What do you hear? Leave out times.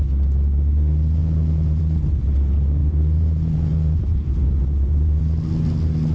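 Loud, steady low rumble inside an Airbus A321 airliner cabin in flight.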